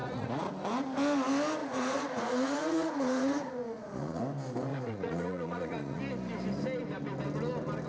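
Drag-racing car engines at full throttle, their pitch climbing and dropping again and again as they shift gears, more than one engine heard at once.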